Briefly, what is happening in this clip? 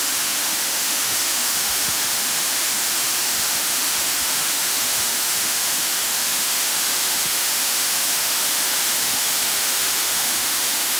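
Waterfall: a steady, unbroken rush of falling water, mostly hiss with little low rumble.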